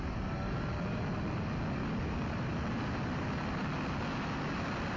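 BMW S1000RR inline-four running hard at high highway speed, heard through a helmet microphone under heavy steady wind rush. The bike is close to the 124 mph limit it holds until its first service.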